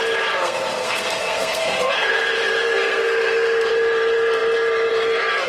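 O-gauge model steam locomotive sounding its steam whistle from its onboard sound system: one blast that ends a little under half a second in, then a longer blast of about three seconds, each sagging in pitch as it starts and stops. The steady running noise of the train and its cars lies under the whistle.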